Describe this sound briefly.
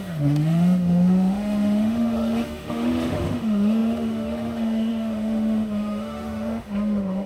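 An off-road 4x4's engine revving hard and held at high revs.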